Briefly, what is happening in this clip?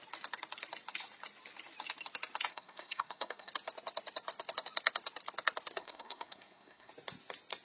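Hand tools scraping and hoeing dry earth and mud.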